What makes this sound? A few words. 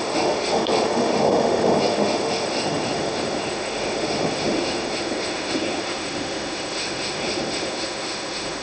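insects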